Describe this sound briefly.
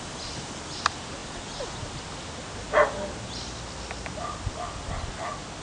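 Six-week-old Berger des Pyrénées à Face Rase (smooth-faced Pyrenean Shepherd) puppies yipping at play.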